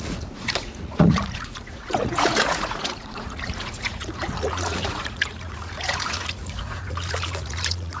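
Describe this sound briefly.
Solo canoe being paddled: regular splashy paddle strokes dipping and pulling through the water, with a couple of sharper thumps against the hull.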